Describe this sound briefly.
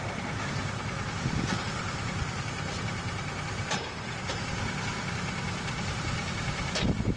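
Heavy diesel machinery running steadily: a Kenworth K108E logging truck and a Sumitomo SH300 hydraulic log loader. A few sharp knocks come through now and then as logs are handled.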